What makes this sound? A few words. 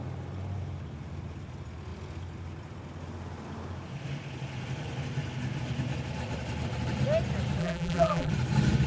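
car engine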